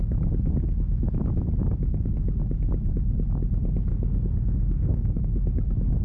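An Albin Vega sailboat's auxiliary engine running steadily as the boat motors along, a low, loud running sound with a fast, even beat.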